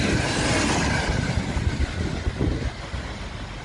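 Passenger coaches of an express train rolling past on the rails, wheel and track noise rushing by. The noise fades as the end of the train moves away, with a low rumble remaining.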